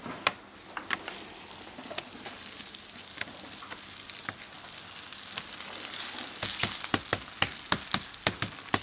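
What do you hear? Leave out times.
Rougamo flatbread dough frying in oil on a flat iron griddle, sizzling steadily.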